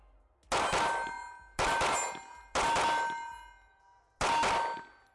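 Four pistol shots from a 9mm CZ Shadow 2 Compact fitted with a DPM gold short recoil spring. Each shot is followed by a metallic ring from a steel target being hit, fading over about a second. The first three shots come about a second apart, and the fourth follows after a slightly longer pause.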